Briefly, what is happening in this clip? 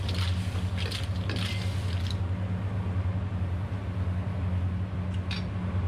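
Metal ladle scraping and clattering against a steel wok as striped clams are stir-fried, in two long spells with a short pause between, over a steady low hum from the wok stove.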